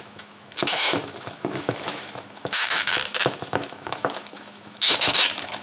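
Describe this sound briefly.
Nylon zip ties being pulled tight through their ratchet heads.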